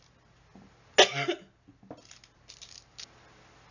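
A single loud cough about a second in, followed by a few light clicks and rustles as plastic packaging is handled.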